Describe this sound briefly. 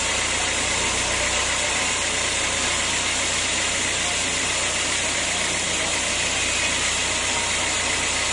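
Band sawmill running, its blade cutting lengthwise through a hard acacia log: a steady, loud mechanical drone and sawing hiss with a low hum underneath.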